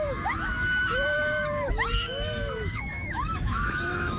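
Several raft riders screaming and whooping, drawn-out cries that rise and fall and overlap one another, over a steady rushing noise.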